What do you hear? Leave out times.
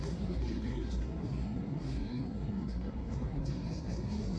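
Young kittens giving short, high-pitched squeaky mews, many in quick succession, over a steady low hum.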